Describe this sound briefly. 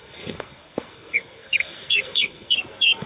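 Duckling peeping.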